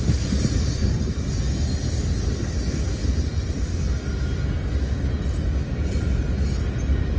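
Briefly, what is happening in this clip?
Freight train cars rolling past with a steady rumble of wheels on rail.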